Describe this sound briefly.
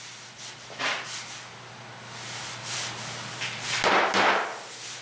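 Wooden mallet tapping on a Citroën DS trunk lid to work out a dent, in quick runs of light blows. Between the runs, a hand rubs over the panel surface.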